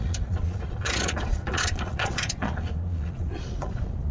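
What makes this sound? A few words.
ratchet wrench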